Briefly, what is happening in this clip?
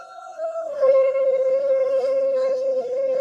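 Conch shell (shankha) blown in long, steady blasts.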